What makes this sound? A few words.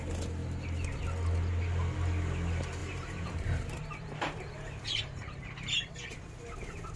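bird wings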